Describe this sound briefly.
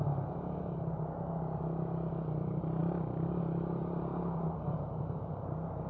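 Motorcycle engine running steadily while riding, with a low rumble of road and wind noise.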